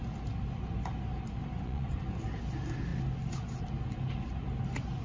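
Steady low background hum with a faint higher tone running through it, and a few scattered faint clicks from a metal dissecting probe and gloved hands working at the fetal pig's cheek.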